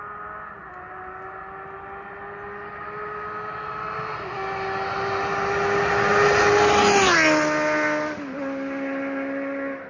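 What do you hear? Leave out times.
Suzuki GSR 750 inline-four sport bike with a LeoVince exhaust, its dB killer removed, accelerating hard toward the microphone, the engine note climbing in pitch through the gears and growing steadily louder.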